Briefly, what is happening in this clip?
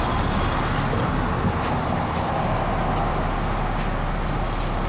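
LiAZ-5256.13 city bus heard from inside the cabin while moving at speed: a steady run of engine and road noise.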